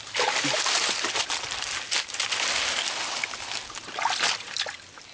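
Hands splashing and sloshing through shallow muddy water while groping for catfish, with many quick sharp splashes; it dies down near the end.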